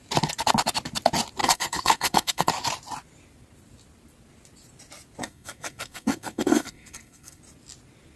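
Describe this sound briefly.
Scattered scratches, scrapes and small taps of hand work, broken by silences.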